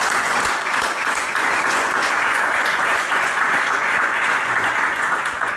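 Audience applauding in a small room: dense, steady clapping that ends near the end.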